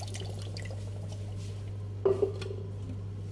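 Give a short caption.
Countertop blender motor running steadily, blending chilies and seasonings.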